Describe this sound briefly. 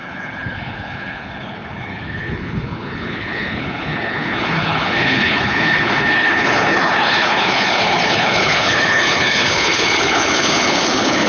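Airbus A320 jet airliner flying low overhead on landing approach.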